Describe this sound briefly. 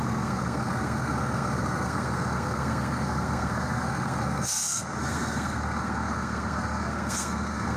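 Mercedes MBE900 6.4-litre inline-six diesel of a 2002 Freightliner FL80 dump truck idling steadily.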